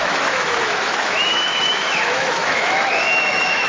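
A live stand-up comedy audience in a theatre applauding steadily after a punchline. Two long, high, steady tones sound over the clapping partway through.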